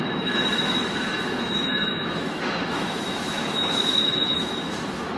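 Amtrak Northeast Regional passenger coaches rolling slowly into the station: a steady rumble of the wheels on the rails, with a thin, high wheel squeal at the start that comes back strongly about four seconds in.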